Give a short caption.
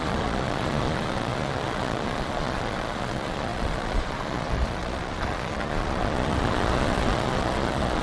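Steady rush of ocean surf washing over a rocky shore, with wind buffeting the microphone in an uneven low rumble.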